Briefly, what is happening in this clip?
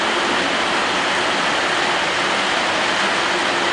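Freight train of covered wagons rolling away into the distance, heard as a steady rushing hiss with a faint low hum that comes and goes.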